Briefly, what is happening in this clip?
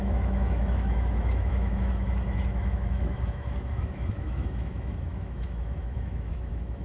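MRS AC44i diesel-electric locomotive passing close.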